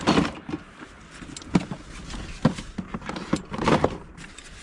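Things being put back into a storage box by hand: a string of knocks and clatters, about half a dozen, with rustling between them.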